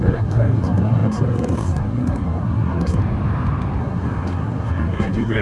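A steady low rumble with faint voices in the background, early on and again near the end, and a few soft clicks.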